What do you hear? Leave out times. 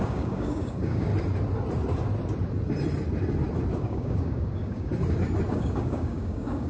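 Double-stack intermodal freight train's well cars rolling past at speed, a steady loud rumble of steel wheels on the rails.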